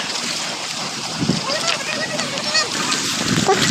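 Several short bird calls over a faint outdoor background: a quick run of small chirps past the middle, and a louder short call just before the end.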